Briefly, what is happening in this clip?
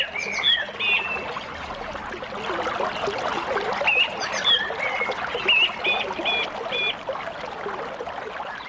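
A river running over shallow riffles: a steady rush of water.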